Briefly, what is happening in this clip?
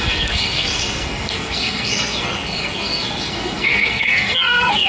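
Wild songbirds singing and chirping: short, high arching notes throughout.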